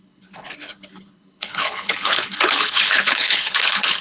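A paper heart being crumpled in the hands. After faint rustles, a dense crackling starts about one and a half seconds in and keeps going.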